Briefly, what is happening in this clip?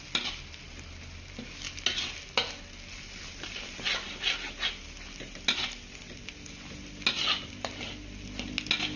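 Goose egg scrambling in hot oil with sautéed onion, garlic and chili, a plastic spatula scraping and pushing it across the black pan in a dozen or so irregular strokes over a light sizzle.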